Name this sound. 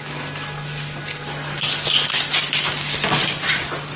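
packaging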